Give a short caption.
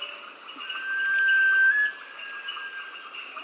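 Sunbittern singing.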